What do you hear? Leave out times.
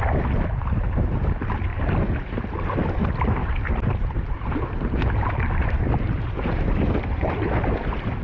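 Wind buffeting the microphone in a steady low rumble, over water splashing and slapping around an Intex Challenger K1 inflatable kayak heading into the wind.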